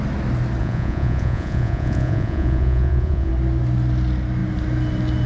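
Motorcycle engine idling steadily with a low, even hum.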